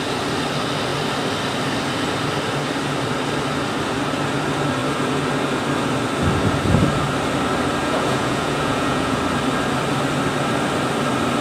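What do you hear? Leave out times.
Steady drone and hum of running water-tank moulding machinery.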